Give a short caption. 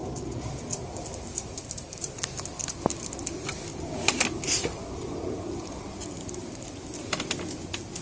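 A dog's claws clicking and tapping on paving stones as it walks.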